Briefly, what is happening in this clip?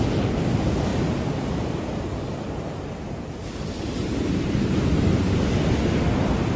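Atlantic shore-break waves crashing and washing up the beach one after another.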